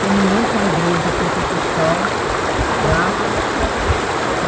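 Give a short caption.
River water running steadily. A man's low voice talks quietly over it, on and off.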